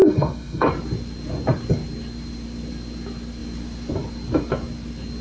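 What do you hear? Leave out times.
Mouth noises of a person eating a banana straight off a plate without hands: irregular wet smacks and chewing sounds.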